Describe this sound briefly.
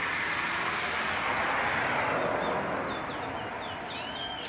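Cloth cover rustling as it is pulled back from a wooden bird cage.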